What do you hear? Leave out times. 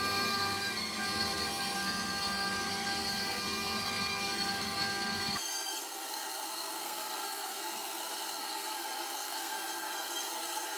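Homemade CNC router's spindle whining steadily as its cutter mills a pocket into a white-coated chipboard panel, with a vacuum hose sucking up the chips.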